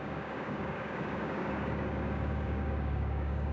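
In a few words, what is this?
tractor engine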